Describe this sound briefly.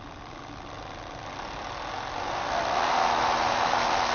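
Cordless rotary hammer drill boring an anchor bolt hole into a concrete wall.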